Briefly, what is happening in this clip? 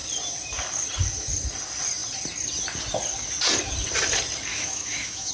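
Steady high-pitched drone of insects, faint.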